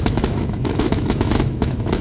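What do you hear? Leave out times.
Daylight fireworks going off in a rapid, unbroken barrage.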